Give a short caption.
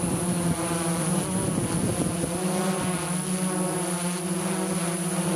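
Multirotor drone's motors and propellers buzzing steadily in flight, the pitch wavering slightly as the motor speeds change.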